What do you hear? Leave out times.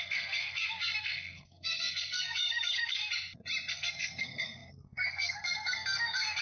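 Hornbills calling.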